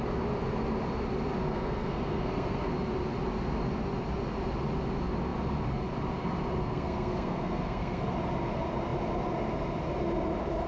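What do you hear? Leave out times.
Singapore MRT Downtown Line train heard from inside the carriage while running through the tunnel between stations: a steady loud rumble of wheels on rail and car body.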